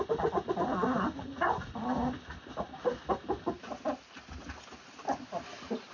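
Chickens clucking: a run of short, irregular clucks from several birds.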